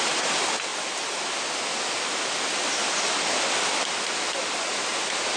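Steady rushing of a mountain stream. In the last couple of seconds a few sharp light clicks come as a small glass beer bottle is handled.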